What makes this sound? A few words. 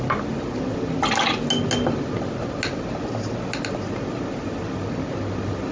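paintbrush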